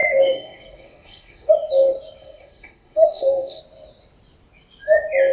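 Male common cuckoo calling its two-note "cu-coo", the second note lower, four times about a second and a half apart. This is the male's breeding-season call. Small songbirds chirp and trill higher up behind it.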